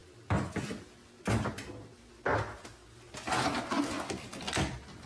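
Three footsteps about a second apart walking up to a front door, then the rattle of hands on the door's lever handle and lock, ending in a sharp latch click.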